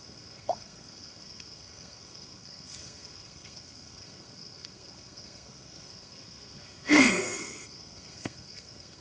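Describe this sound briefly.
Steady high-pitched insect chorus over quiet pond ambience, with a few faint ticks.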